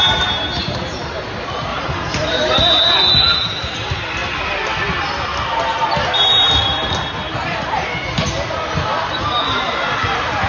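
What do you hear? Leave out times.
Indoor volleyball hall ambience: many voices talking and calling, and volleyballs being hit and bouncing on the hardwood court, echoing through the large gym.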